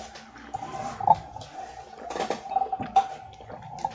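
A person sipping and swallowing a drink from a lidded glass tumbler, with a few small knocks and clicks as the glass is handled. A steady faint tone runs underneath.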